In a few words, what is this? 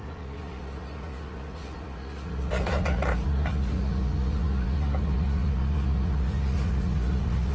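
hot air gun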